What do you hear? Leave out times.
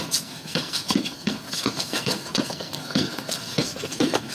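Basketball being dribbled on pavement, mixed with the slaps of running feet during one-on-one play.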